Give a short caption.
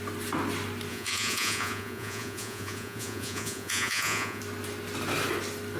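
Short metallic clinks and knocks of steel corner brackets and fittings being handled against a pine table frame, in several brief bursts.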